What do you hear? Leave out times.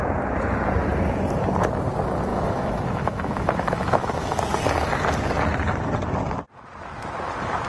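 Toyota RAV4 SUV driving along a gravel road and past close by.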